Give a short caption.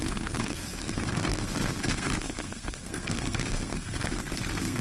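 Wind buffeting the microphone of a handlebar-mounted camera on a moving mountain bike, a loud continuous rumble. Tyres rolling over the dirt and leaf trail and the bike rattling over bumps add many small clicks and knocks.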